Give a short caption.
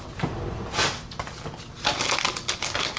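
A CD in a paper sleeve being handled.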